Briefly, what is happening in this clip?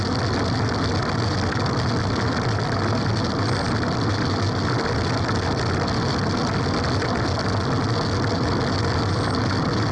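Steady wind rush and road rumble picked up by a camera riding on a moving road bicycle, heaviest in a low rumble.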